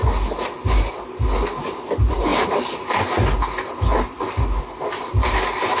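Repeated dull thumps, about one to two a second, of hands pressing folded towels and cloth down into a cardboard box to pack it tight, with faint rustling and the odd sharp tap.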